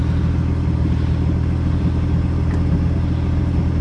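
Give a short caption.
Jeep CJ5's engine running at a steady low speed.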